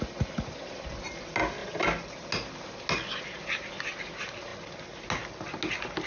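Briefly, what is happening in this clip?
Metal spoon stirring spices into yogurt in a glass bowl, clinking against the glass: a few faint taps.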